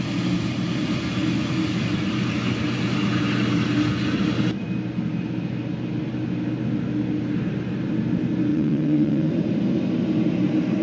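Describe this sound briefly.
Boeing 787-8 Dreamliner's jet engines running at low taxi power as the airliner taxis: a steady rumble and hum with a steady whine.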